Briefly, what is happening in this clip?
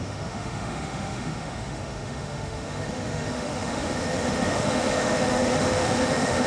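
Methane-fuelled KAMAZ truck engine idling.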